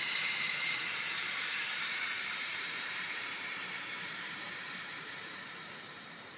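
Compressed air hissing out of the truck's front airbag through a hand-pressed fill valve as the air suspension is let down. The hiss is loud and steady at first, then slowly fades over the last couple of seconds as the bag empties.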